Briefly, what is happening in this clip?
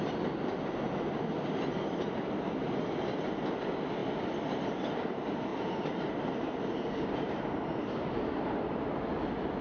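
New York City subway train pulling out and accelerating.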